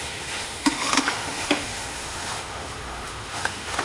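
Mutton pieces sizzling in thick masala in a pressure cooker while being stirred with a metal spoon, with a few sharp knocks and scrapes of the spoon against the pot. The meat is being sautéed so that it takes up the masala for mutton biryani.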